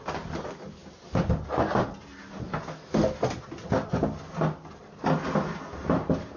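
Sam4S ER-180U cash register's plastic housing being turned round on a tabletop: a series of about eight knocks and thumps with scraping between them.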